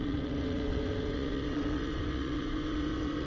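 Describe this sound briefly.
Onboard sound of a Honda CBR1000RR (SC59) inline-four at speed on track, with wind rushing over the bike. The engine note rises and falls with throttle and gear changes.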